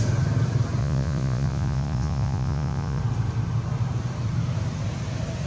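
Steady low rumbling background noise with no clear events.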